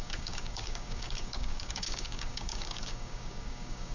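Computer keyboard typing: a quick run of keystrokes that thins out to a few taps about three seconds in.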